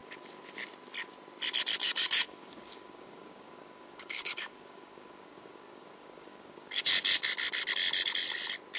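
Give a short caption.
Sand martin chattering calls heard from inside the nest burrow, in four bursts.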